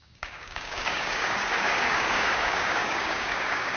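Audience applauding: a steady wash of clapping that starts abruptly about half a second in, after a brief quiet moment.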